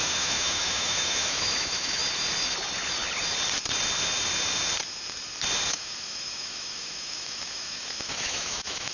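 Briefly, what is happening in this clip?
Angle grinder cutting a steel bar held in a metal lathe's chuck: a steady, high, hissing grind with a thin motor whine.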